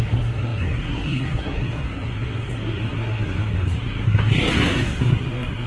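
City street traffic: a steady low rumble of engines, with one vehicle passing close and swelling to its loudest about four and a half seconds in.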